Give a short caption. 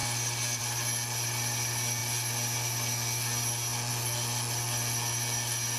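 Delta 8-inch bench grinder running at full speed with a steady hum, while a small chrome-plated metal part is ground against the spinning wheel, adding a continuous hissing grind.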